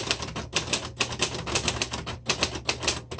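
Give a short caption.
Royal Heritage III manual typewriter being typed on.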